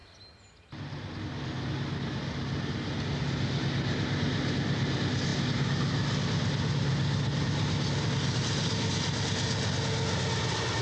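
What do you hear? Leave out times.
A Conrail diesel freight train passing close at speed.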